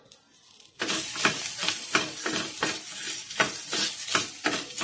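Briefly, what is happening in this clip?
Charred onion pieces sizzling in a little hot oil in a small frying pan, stirred with a wooden spatula that scrapes and knocks against the pan.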